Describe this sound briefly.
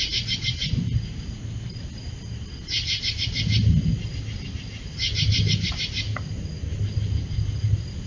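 Night-singing insects calling.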